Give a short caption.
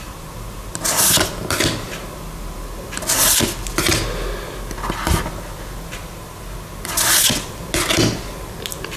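Pokémon trading cards being handled one at a time.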